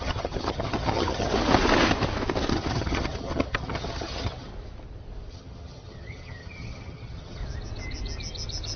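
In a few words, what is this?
awning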